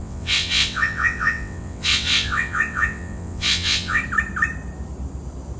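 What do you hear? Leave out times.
A drongo calling over and over.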